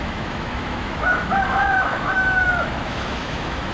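A rooster crowing once, faintly, starting about a second in and lasting about a second and a half, over low background hiss.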